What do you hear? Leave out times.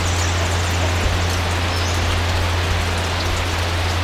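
Forest ambience: a steady soft hiss of distant rushing creek water under a low steady hum, with a few faint high chirps.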